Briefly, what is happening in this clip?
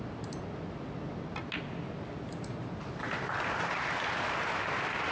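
A few light clicks of snooker cue and balls.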